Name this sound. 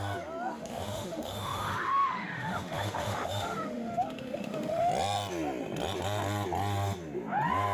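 chainsaw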